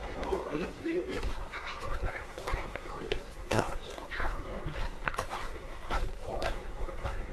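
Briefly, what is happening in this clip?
Footsteps of a person walking on a gravel and cobbled street, steady and regular.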